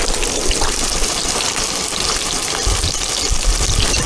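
Slices of square sausage sizzling and crackling in a frying pan on a camping gas stove, with low rumbling thumps of the camera being handled from about three seconds in.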